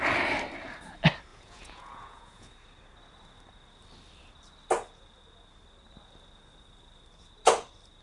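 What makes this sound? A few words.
dartboard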